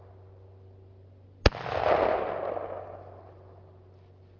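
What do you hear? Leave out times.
Five shots from a Robinson Armament XCR-M semi-automatic rifle, each trailed by a long echo.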